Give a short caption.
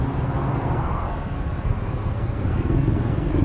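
City street traffic: a steady low engine rumble of vehicles idling and creeping in slow traffic.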